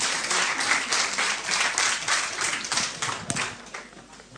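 Audience applauding with steady clapping that dies away about four seconds in.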